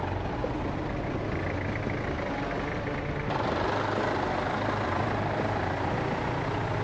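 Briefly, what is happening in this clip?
Off-road 4x4's engine running steadily.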